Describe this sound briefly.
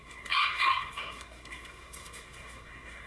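Small dog barking.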